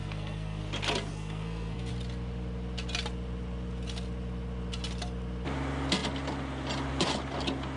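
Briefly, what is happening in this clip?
Mini excavator's diesel engine running steadily under the work of digging, its note stepping to a different pitch a few times.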